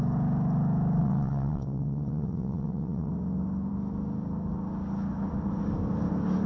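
2019 Ford Mustang Bullitt's 5.0-litre V8 running under way with a steady low drone. It eases off about two seconds in and builds again toward the end.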